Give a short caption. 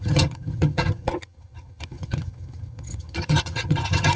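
Scattered scraping, rubbing and light clicking of hand work with tools and parts inside a boat's icebox while a fridge evaporator is fitted.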